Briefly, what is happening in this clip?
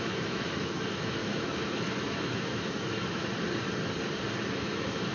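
Steady, even rushing noise with no distinct events, of the kind a running fan or air handler makes.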